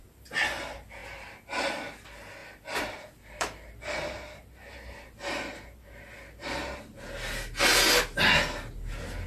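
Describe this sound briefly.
A man panting hard.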